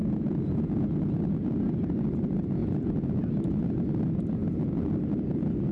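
Loud, steady cabin drone of a Boeing 737-800 in flight, heard from inside the cabin: its CFM56-7B turbofan engines and the rush of air past the fuselage, low and even with no change.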